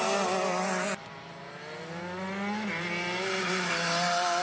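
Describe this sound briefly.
Racing karts' Rotax DD2 125cc two-stroke engines, one or more at a time, screaming past, the pitch climbing and dropping over and over with throttle and braking through the corners.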